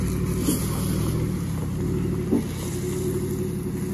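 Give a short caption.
Engine of a long-travel 2015 Ford F-150 pickup running steadily at low speed as the truck crawls over a rough dirt track.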